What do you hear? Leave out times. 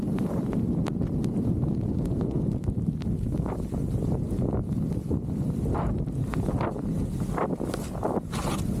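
Skis running through deep powder snow, with a steady rumble of strong wind on the camera microphone.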